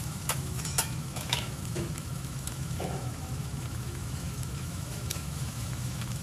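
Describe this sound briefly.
Wagyu beef searing on a teppanyaki griddle over a steady low hum.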